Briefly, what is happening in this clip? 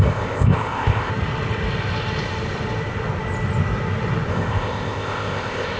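Rhaetian Railway electric trains.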